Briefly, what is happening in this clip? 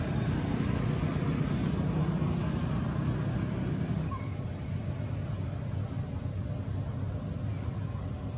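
Steady outdoor background rumble and hiss, strongest in the low range, with a few faint, short high chirps.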